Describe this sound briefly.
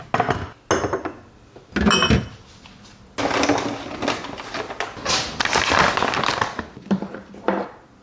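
Plastic storage bins and a refrigerator drawer being handled and set down: a string of clacks, knocks and rustles.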